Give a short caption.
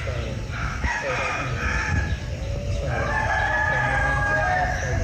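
Roosters crowing, long drawn-out calls one after another, over a steady low rumble.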